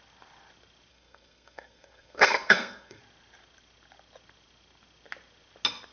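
A person coughing: a loud double cough a little over two seconds in, and a shorter single cough about five and a half seconds in.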